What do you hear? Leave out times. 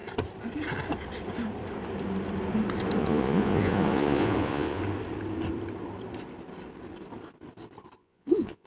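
A motor vehicle going past.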